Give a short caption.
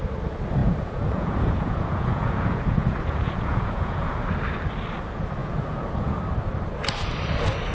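Wind buffeting the microphone of an action camera on a paraglider in flight: a steady low rushing.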